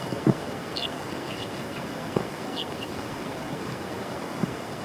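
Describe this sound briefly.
Eurasian tree sparrows chirping faintly in short, scattered calls, with a few soft taps between them.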